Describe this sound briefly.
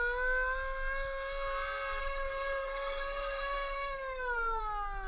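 Sirens wailing.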